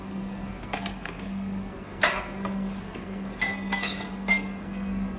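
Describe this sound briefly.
Metal-on-metal clicks and knocks of pliers working the pad retaining pin out of a Mercedes-Benz front brake caliper, over a steady low hum.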